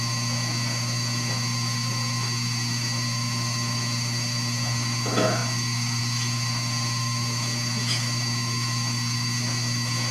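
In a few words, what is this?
electrical hum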